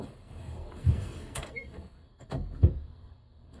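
Custom tailgate handle and latch on a Holden panel van being worked, the latch releasing and the tailgate swinging open: a few clicks and metal clunks, the sharpest about three quarters of the way through.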